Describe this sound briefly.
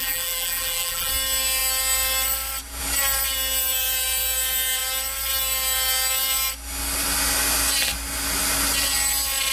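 Small high-speed rotary tool running with a steady whine as its bit grinds at the throttle plate and shaft of a four-barrel carburetor base plate. Several times the whine drops out and gives way to a rougher grinding noise as the bit bears down on the metal.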